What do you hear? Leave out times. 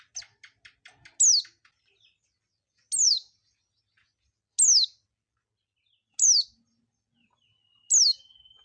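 Female white-eye (pleci) calling.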